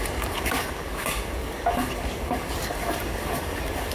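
A handful of sharp knocks or taps, irregularly spaced, some with a brief ring after them.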